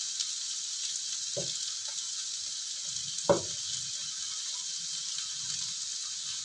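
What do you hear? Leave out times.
Oil sizzling steadily in a wok as cubed tempe, eggplant, dried anchovies and spices fry until fragrant. Scattered short knocks of a wooden spatula against the wok come in as the food is stirred.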